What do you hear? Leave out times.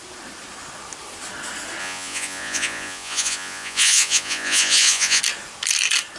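Handling noise: an irregular run of sharp clicks and light metallic clinks, some in quick clusters, from small metal pipe fittings and the camera being handled, with rustling in between.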